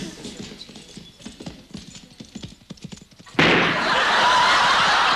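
Galloping horse hoofbeats as a ragged run of dull thuds. About three and a half seconds in, a studio audience breaks into loud, sustained laughter.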